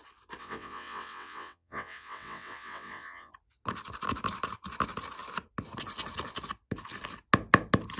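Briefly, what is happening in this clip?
Pressed eyeshadow being scraped out of a palette pan with a plastic pen tip: quick, dense scratching strokes for most of the time.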